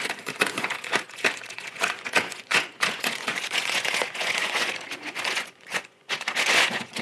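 Small clear plastic bags crinkling and crackling as they are handled and worked open to free the kit parts, in quick irregular rustles with a brief pause near the end.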